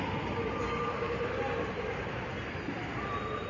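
Bus diesel engine running with a steady low rumble.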